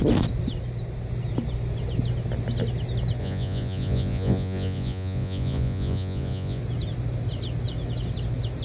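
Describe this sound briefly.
A brood of baby chicks and turkey poults peeping: many short, high chirps overlapping without pause.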